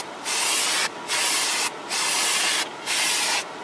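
Aerosol spray-paint can spraying a model passenger car side in a run of short hissing bursts, about one a second.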